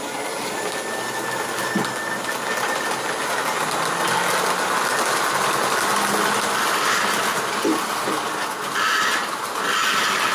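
Model railway diesel locomotive and coaches running past on the track: the small electric motor whirring and the wheels clicking over the rail joints, growing louder as the train comes close, with a thin steady whine, a couple of light knocks and two short louder rushes near the end.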